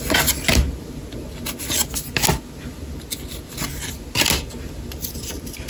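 A stack of baseball cards being handled and shuffled by hand, with faint rustling of card stock and three sharp clicks of card edges about two seconds apart.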